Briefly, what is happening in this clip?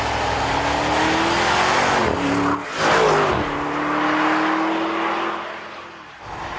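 Audi SQ8's V8 engine accelerating and driving past, its pitch rising and falling over tyre and road noise, in several segments joined by abrupt cuts.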